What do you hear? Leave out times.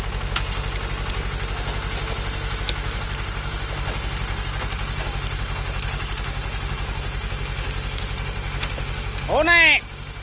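A Thaco truck's diesel engine idling steadily with a low, even throb, with faint knocks from acacia logs being stacked on the load.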